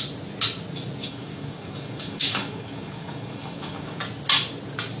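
Sharp plastic clicks and snaps from an action camera's clear waterproof housing as its latch is unclipped and the camera is worked out of it. There are four louder clicks, the loudest about two and a half seconds in, with fainter handling taps between.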